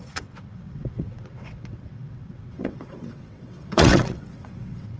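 A pickup truck's door slammed shut: one loud, short thud about three and a half seconds in, after a few faint clicks of handling. A faint steady hum follows.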